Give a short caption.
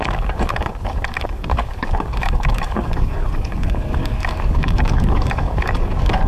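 Mountain bike descending a rocky trail: tyres rolling and bumping over loose stones, and the bike rattling and clattering with a dense run of irregular knocks over a constant low rumble.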